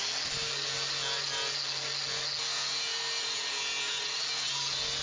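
Electric power tool motor spinning up to speed at the start, its pitch rising over about half a second, then running steadily with a strong high hiss.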